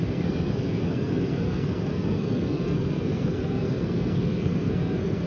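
Passenger jet cabin noise in flight: the steady, low, even noise of turbofan engines and airflow, with a faint steady hum underneath.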